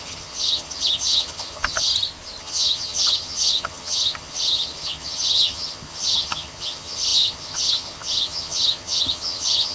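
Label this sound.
bird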